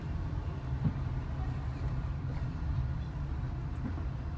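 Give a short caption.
Car cabin noise while driving: a steady low road-and-engine rumble heard from inside the car.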